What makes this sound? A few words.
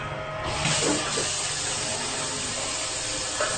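faucet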